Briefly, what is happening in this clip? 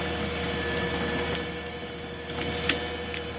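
Tracked harvester with a Nisula harvester head at work.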